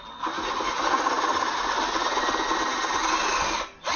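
INGCO CDLI1211 12V cordless drill running under load as it drives a self-drilling screw that cuts its own hole, a steady run of about three and a half seconds. Near the end the run stops and sharp repeated clicks follow: the clutch, set at 13, slipping once the screw is tight.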